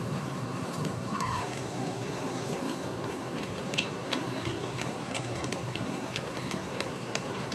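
Newborn kittens suckling at their mother cat, faint soft wet clicks of nursing that come more often in the second half. One brief faint squeak about a second in.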